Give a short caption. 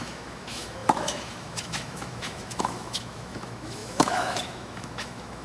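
Tennis rally on a hard court.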